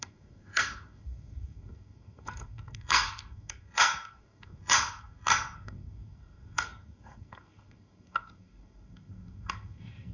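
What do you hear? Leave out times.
Doors and hood of a diecast toy car being snapped shut by hand.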